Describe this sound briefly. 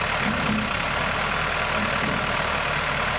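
Case 4T-390 four-cylinder turbo diesel engine of a Case 580 Super M backhoe running steadily, its speed shifting a few times.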